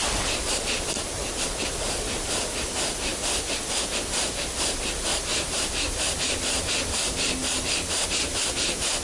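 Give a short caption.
Breath of fire from a yoga practitioner: rapid, forceful exhalations through the nose in a quick, even rhythm, picked up close by a clip-on mic.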